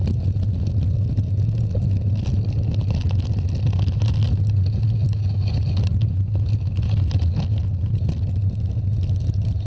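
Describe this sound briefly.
Mountain bike rolling fast downhill on a gravel trail, heard from a camera riding along on the bike or rider: a steady low rumble with gravel crunching and rattling.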